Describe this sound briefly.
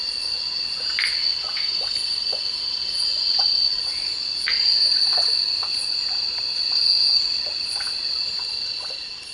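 Night insect chorus.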